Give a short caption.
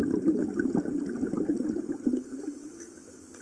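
Scuba diver breathing underwater through a regulator.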